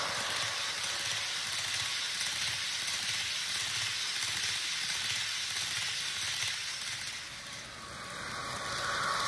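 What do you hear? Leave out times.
HO scale Roco model of the SNCF BB-9292 electric locomotive, DCC-converted, running on track with its passenger cars: a steady rattling hiss of wheels on the rails and the motor.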